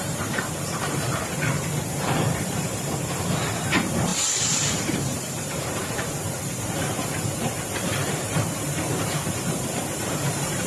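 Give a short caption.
Concrete batching plant running with its JS1500 mixer over a concrete mixer truck: a steady mechanical hiss and rumble.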